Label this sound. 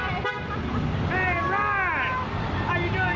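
car horn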